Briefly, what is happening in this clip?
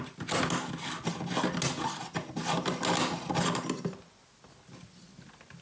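Chrome parts of an Oras single-lever bathroom tap clinking and scraping against each other and the tap body as the handle parts are fitted over the cartridge spindle.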